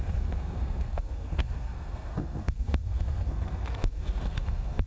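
Aerial fireworks bursting overhead: a string of sharp cracks and bangs, about eight in five seconds, over a steady low rumble with wind buffeting the microphone.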